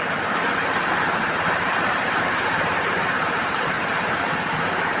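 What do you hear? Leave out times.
Livestock-feed ribbon mixer running steadily, its drive engine and turning spiral ribbon making a constant mechanical drone while mixing a batch of feed.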